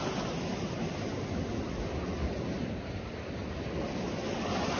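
Small sea waves breaking and washing in the shallows: a steady rush of surf that eases a little midway and builds again near the end.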